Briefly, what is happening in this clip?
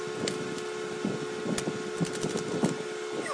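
Light metal clinks and taps from a stainless exhaust pipe and its V-band clamp being handled and fitted to the exhaust headers.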